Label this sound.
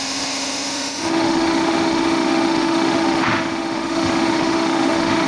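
motor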